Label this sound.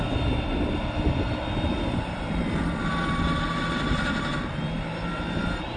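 circular saw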